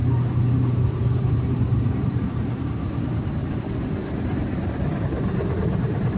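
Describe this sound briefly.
Needle-punched nonwoven fabric production line running.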